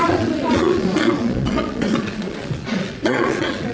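A person coughing, with indistinct speech in the first second or so.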